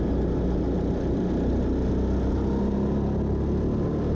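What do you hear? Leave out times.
Go-kart engines at racing speed, loud and continuous, their pitch repeatedly rising as they accelerate and dropping back as they lift off.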